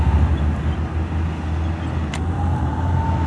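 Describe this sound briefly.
Heavy Hino diesel trucks labouring up a steep grade in low gear: a loud steady engine drone under a steady high whine, the "scream" of trucks climbing under load.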